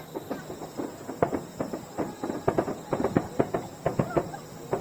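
Crackling fireworks: many small pops in a rapid, irregular patter that grows denser after about a second.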